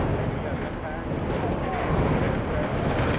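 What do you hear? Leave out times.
Steady, loud rush of high river water pouring through the dam's spillway gates.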